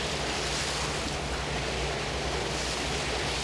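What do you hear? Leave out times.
Tour paddle boat under way: a steady low engine drone under a constant rush of water along the hull, with wind buffeting the microphone in gusts.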